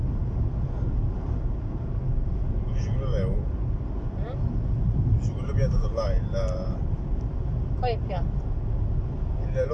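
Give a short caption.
Steady road and engine rumble inside a moving car's cabin.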